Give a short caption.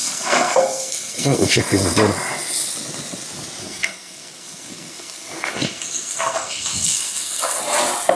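Sausages and burgers sizzling on a gas barbecue grill.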